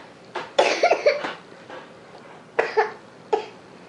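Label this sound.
cough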